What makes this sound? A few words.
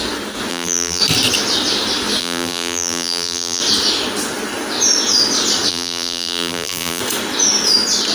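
bird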